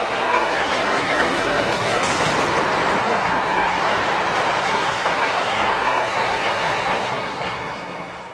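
Container freight train hauled by a Class 90 electric locomotive passing at speed: a loud, steady rush and rattle of wagon wheels on the rails, fading away about seven and a half seconds in.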